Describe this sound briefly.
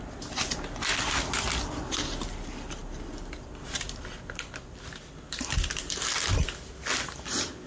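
Graphics card packaging being handled and opened: irregular crinkling, rustling and tearing of wrapping.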